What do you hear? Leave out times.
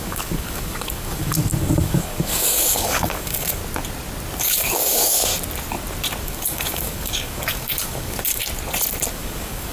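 Close-miked eating of spicy Korean ramen.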